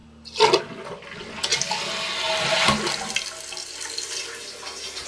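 A 1994 Kohler Wellworth Lite toilet flushing with its tank open. A sharp knock comes about half a second in as the flush starts, then water rushes out of the tank, loudest around one and a half to two and a half seconds in and easing off after that.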